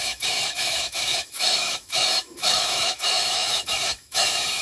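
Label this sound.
hand sanding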